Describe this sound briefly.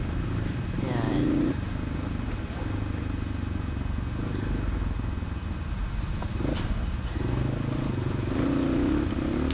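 Dirt bike engine running as the bike is ridden over a rocky dirt track, its note rising and falling with the throttle.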